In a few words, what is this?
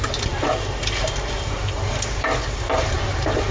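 frying spices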